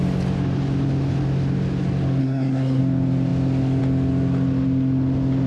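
Sea-Doo jet ski engine running steadily under load, with water rushing past the hull; the ski is heavy with water inside and slow to get back up on the plane.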